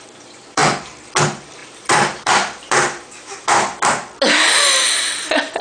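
Baby slapping her palms on a water-covered plastic high-chair tray, about seven separate wet slaps half a second apart. Near the end comes a loud second-long squeal from the baby, then a quick flurry of slaps.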